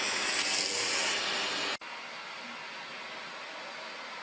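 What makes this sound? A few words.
vacuum cleaner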